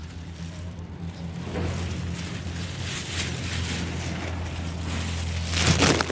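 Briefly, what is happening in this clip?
Luffa vines and their leaves rustling and crackling.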